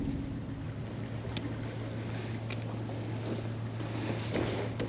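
Wind and water lapping around a kayak, with a steady low hum underneath and a few sharp clicks.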